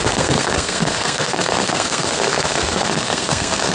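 Steady rain falling, a dense patter of individual drops over a constant hiss.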